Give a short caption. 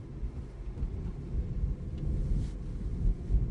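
Car driving on a wet, snow-dusted road, heard from inside the cabin: a steady low rumble of road and engine noise that swells and dips slightly.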